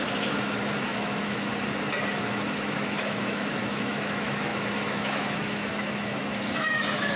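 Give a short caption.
Metal spinning lathe running steadily with a hum as a hand spinning tool is pressed against the turning sheet-metal dome.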